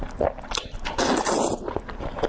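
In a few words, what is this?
noodle slurping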